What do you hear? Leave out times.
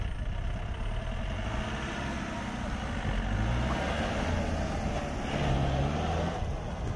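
Mahindra 4x4 jeep's engine revving up and down under load as it drives off-road, over a steady rushing noise.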